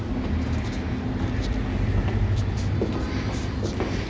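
A steady low rumble, with a few faint footfalls as someone climbs stairs.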